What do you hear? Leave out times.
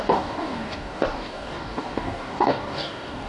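Tennis ball struck back and forth in a serve and rally.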